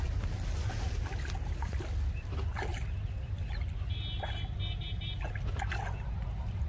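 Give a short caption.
Handling noises as a caught tilapia is worked off the hook by hand: irregular clicks and rustles of grass and fingers over a steady low rumble of wind on the microphone.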